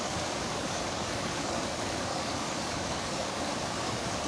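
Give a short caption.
Mountain creek rushing in small cascades over granite slabs: a steady, unbroken rush of white water.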